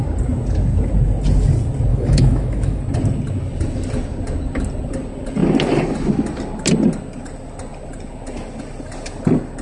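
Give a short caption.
A car heard from inside its cabin as it drives through standing floodwater, its engine running under a low rumble.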